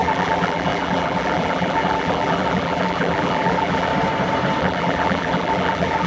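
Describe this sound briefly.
Fellows 4-60 rack gear shaper running under power, a steady mechanical hum with a constant whine.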